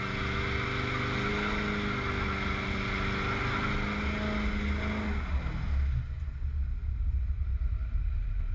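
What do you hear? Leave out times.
Duramax V8 turbo-diesel pickup engine revving hard while driving, with heavy wind and road rumble on the microphone.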